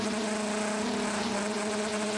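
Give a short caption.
Quadcopter's four brushless motors and 9-inch propellers buzzing steadily, heard from the camera on board, with air rushing over the microphone.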